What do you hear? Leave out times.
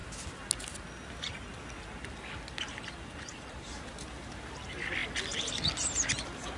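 Common starlings calling in short, scattered chirps and squawks.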